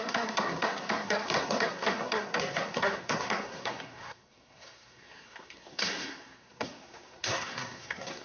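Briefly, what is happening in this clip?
A staged scuffle.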